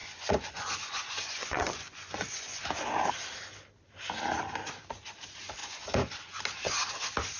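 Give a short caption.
Pages of a glossy, thick-papered photo book being turned and handled: soft rubbing and rustling of paper with a few sharp taps.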